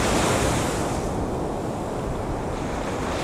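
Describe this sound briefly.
Sea surf washing in.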